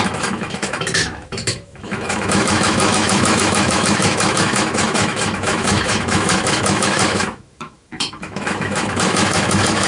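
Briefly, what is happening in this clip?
Black domestic straight-stitch sewing machine running fast, stitching a fabric strip along an edge, in four spells with brief stops between them.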